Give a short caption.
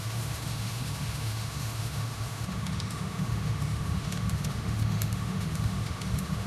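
Gyoza frying in a nonstick frying pan.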